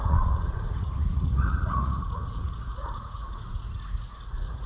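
Wind buffeting a helmet-mounted camera's microphone, an uneven low rumble that comes and goes, with faint higher sounds in the background.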